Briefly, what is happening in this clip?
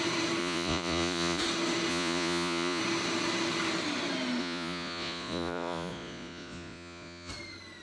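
Shop vacuum running with a steady whine.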